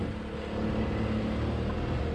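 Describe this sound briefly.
Small motorboat's outboard motor running steadily at speed, a constant engine drone over the rush of water from the wake.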